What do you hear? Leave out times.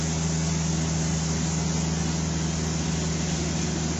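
Rotary carpet cleaning machine running on carpet, its motor giving a loud, steady hum with a low pitch.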